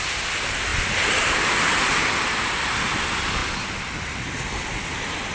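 Choppy sea surf breaking and washing up the shore, with wind rumbling on the microphone; the rush of water swells louder from about a second in and eases off after about four.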